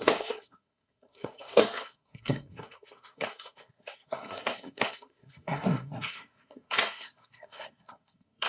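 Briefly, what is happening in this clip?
Hands opening an Upper Deck The Cup hockey card box: irregular rustling and crinkling of the packaging, with clicks and knocks as the box is handled on a glass counter.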